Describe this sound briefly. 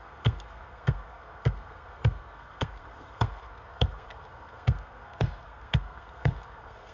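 Hand tools striking wood in a steady series of blows.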